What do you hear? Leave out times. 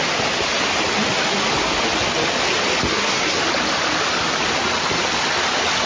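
Small creek running over rocks: a steady rush of flowing water.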